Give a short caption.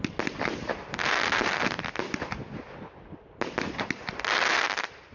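Dragon DSO DR-500 78-shot fireworks cake firing: shots launching and bursting in rapid succession.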